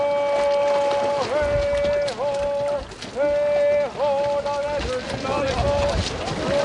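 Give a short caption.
Oppsang, the traditional launching chant for a fembøring: a lead voice calls in a string of long, steady held notes with short breaks while the crew heaves the big wooden boat toward the sea.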